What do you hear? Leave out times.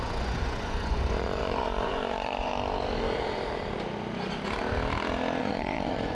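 Motorcycle riding at road speed: engine running under heavy wind rumble on the camera's microphone.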